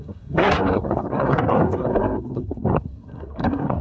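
Wind buffeting the phone's microphone in loud gusts, starting about half a second in and easing off near the end.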